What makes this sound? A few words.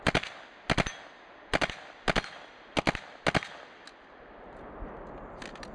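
submachine gun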